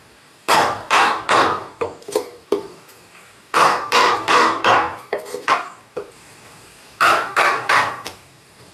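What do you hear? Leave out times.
A hand tool striking wood in about a dozen short bouts of several quick blows each.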